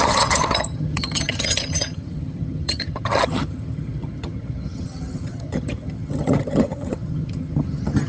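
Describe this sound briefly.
Scrap copper pipe pieces clattering and clinking in a plastic pan and dropping into a crucible, in several loud rattling bursts with short pauses between.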